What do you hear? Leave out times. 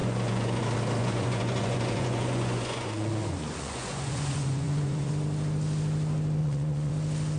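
Tugboat's diesel engine running.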